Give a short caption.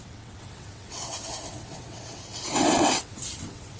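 Felt-tip marker drawn across paper in short, irregular strokes with pauses between them, faint.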